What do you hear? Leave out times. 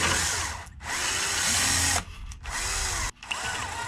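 Cordless drill boring out the roll-pin hole in a 3D-printed plastic sunroof bracket, enlarging a hole that is too tight.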